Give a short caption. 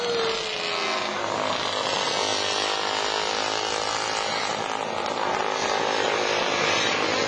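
Vintage motorcycle engine running on a race track, its note shifting up and down as the bike laps.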